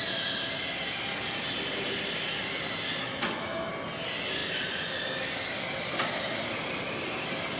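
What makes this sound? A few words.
machinery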